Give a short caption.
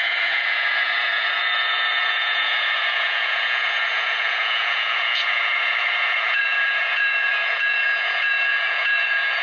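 Sound decoder of an HO-scale Athearn Genesis SD70ACe model diesel playing its simulated diesel engine sound through the model's small speaker, thin and with little bass, as the locomotive moves forward under power.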